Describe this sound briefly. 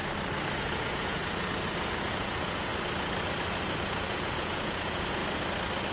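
Diesel engines of a long line of tractors and lorries idling together in a steady, low drone.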